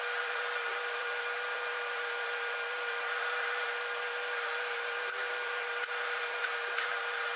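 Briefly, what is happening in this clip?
Drill press spinning a wire cup brush, its motor giving a steady whine, while steel hand plane parts are held against the brush and scrubbed clean with a dense scratchy hiss, wire-brushing them during the plane's restoration.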